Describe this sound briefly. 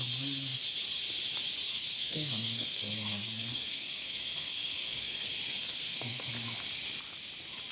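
Dense jungle insect chorus: a loud, steady, high-pitched shrill with a fast pulse. Short low voice-like calls break in a few times.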